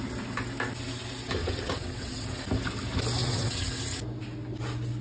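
Kitchen faucet running into a stainless steel sink, with scattered knocks and clinks of something being washed under the stream. The water sound drops away about four seconds in.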